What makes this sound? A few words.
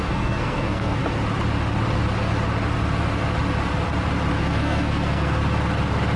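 car engine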